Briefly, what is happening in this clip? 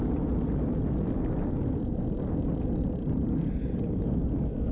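Steady rush of wind buffeting the camera microphone, mixed with tyre noise on asphalt, as a road bike coasts downhill at speed. Faint scattered ticks sound over it.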